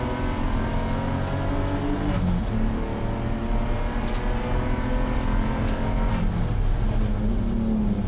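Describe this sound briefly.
Race car engine running hard, its pitch climbing under acceleration and dropping off again and again.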